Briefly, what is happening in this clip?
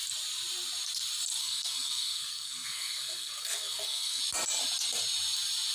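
Cashews frying in hot ghee in a metal pan: a steady high sizzle, with a few sharp clicks of a metal spoon striking the pan as they are stirred.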